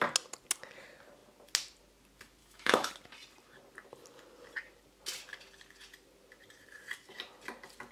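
Yellow plastic Kinder Surprise toy capsule handled and prised open by hand: a scattered series of sharp plastic clicks and clacks, the loudest about two and a half seconds in.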